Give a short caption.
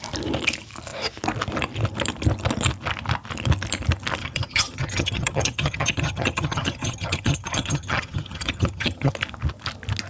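Close-miked wet chewing of abalone coated in abalone-gut sauce: a steady run of small moist clicks and smacks.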